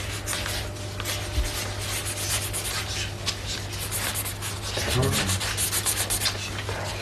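Felt-tip pen scratching across paper as words are written, in quick irregular strokes that come thicker near the end.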